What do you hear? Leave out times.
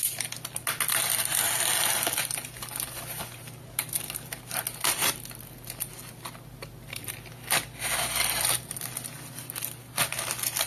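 Plastic packaging crinkling and tearing as a small parcel is unwrapped by hand, with frequent sharp clicks and taps.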